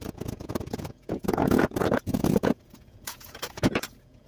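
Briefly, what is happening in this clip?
Wooden hand rammer tamping molding sand into a wooden casting flask: a busy run of dull thuds and gritty scraping.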